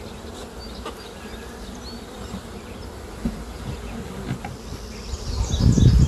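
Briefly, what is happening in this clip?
Honey bees buzzing in a steady hum around an open hive.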